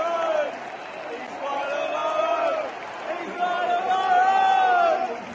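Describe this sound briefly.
Football stadium crowd chanting and singing together in celebration of a goal, in rising and falling sung phrases. Fans right by the microphone are shouting along.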